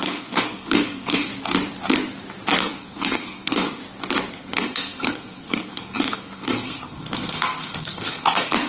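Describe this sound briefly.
Close-up crisp crunching of a dry block of white eating chalk being bitten and chewed.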